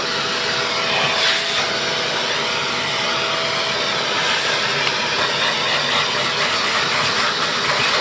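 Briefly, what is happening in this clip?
Vacuum cleaner motor running steadily: a rush of air with a constant whine over it.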